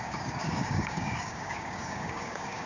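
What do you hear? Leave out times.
A horse's hooves trotting on sand arena footing, soft thuds over steady outdoor background noise.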